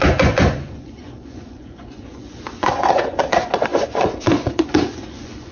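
A spoon tapping a few times against a plastic bowl, then a plastic tub and its lid clicking and scraping for about two seconds as it is handled.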